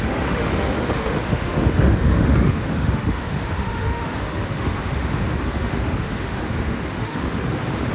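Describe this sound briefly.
Rough sea surf breaking and washing in foam up to a sea wall.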